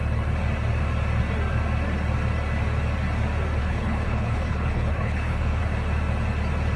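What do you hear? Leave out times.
Crane engine running steadily at a low, even hum while it holds the windmill cap on its slings.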